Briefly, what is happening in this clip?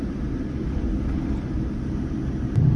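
Jet airliner cabin noise: a steady low engine rumble with a faint hum while taxiing.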